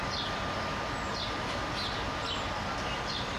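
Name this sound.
bird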